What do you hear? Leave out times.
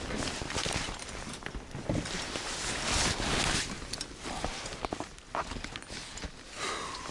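Camera handling noise: irregular rustling with a few sharp clicks and knocks as the camera is moved about.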